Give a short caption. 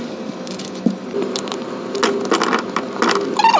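A bar of white chocolate being snapped into pieces by hand.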